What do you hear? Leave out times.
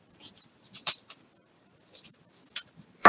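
Trading cards and foil pack wrappers being handled: faint crinkling and rustling.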